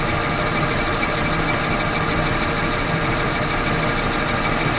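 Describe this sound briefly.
Monarch lathe running while a ceramic insert takes a facing cut across a quenched, untempered 4140 steel sheave.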